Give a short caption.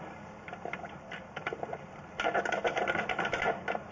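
Sewer inspection camera push cable and camera head clicking and rattling as the cable is fed into a 6-inch cleanout pipe.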